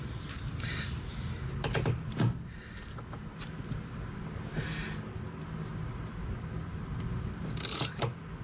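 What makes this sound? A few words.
ratchet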